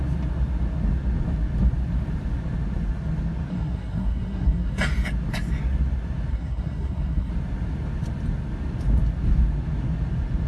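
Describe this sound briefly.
Steady low rumble of a car's engine and tyres heard from inside the cabin while driving.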